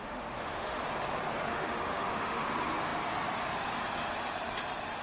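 City bus passing on the road alongside: engine and tyre noise building to a peak about three seconds in, then easing off as it draws away.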